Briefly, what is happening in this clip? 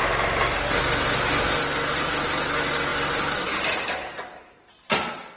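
Forklift engine running steadily.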